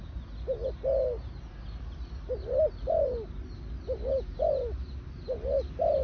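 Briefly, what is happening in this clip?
Spotted dove cooing.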